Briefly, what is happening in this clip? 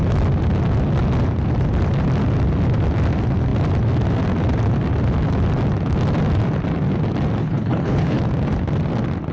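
A dense barrage of aerial firework shells bursting so fast that the bangs merge into one continuous loud rumble.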